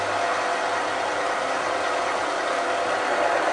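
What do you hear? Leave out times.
Mini lathe running steadily, its motor and gears whining while a carbide-insert tool turns a cast iron cylinder-sleeve blank.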